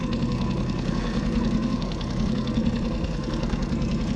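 Small outboard motor on a Solo Skiff running steadily while trolling, an even low hum that holds constant.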